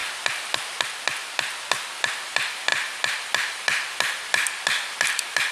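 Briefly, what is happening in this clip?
Batoning.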